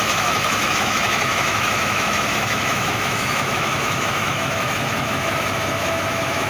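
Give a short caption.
Tractor-mounted Mahindra Balkar B525 combine harvester running steadily while cutting paddy: the Mahindra Arjun Novo 605 DI tractor's diesel engine under working load, with a steady whine over the engine's rumble.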